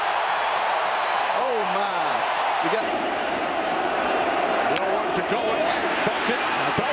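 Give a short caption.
A large stadium crowd cheering loudly and without a break, a dense wash of many voices shouting together.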